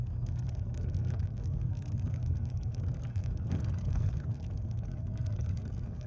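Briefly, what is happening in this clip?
Car driving down a steep, rough street, heard from inside the cabin: a steady low rumble of engine and tyres, with many small ticks and rattles over the road surface.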